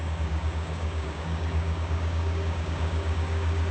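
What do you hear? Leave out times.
Red JR diesel railcar rumbling as it moves along the platform.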